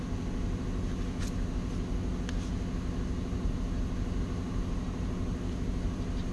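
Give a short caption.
Steady low mechanical hum with several held tones, with a few faint clicks and taps of metal as a gear-driven assembly is worked loose and lifted off the bottom end of a Toyota 2AR-FE engine block.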